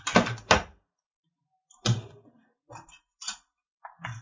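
Toy remote-control jeep's small electric motor and gears whirring in several short bursts as it is driven in stops and starts, three close together in the first second and more scattered later.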